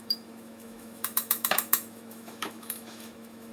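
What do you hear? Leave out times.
Light clicks and clinks of a metal baking tray as dough is pressed and moved on it, over a steady electrical hum.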